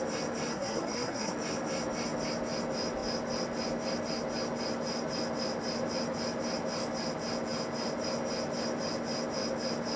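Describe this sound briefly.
Metal lathe turning a large steel shaft, the cutting tool taking chips, with a fast, even pulsing and a steady hum.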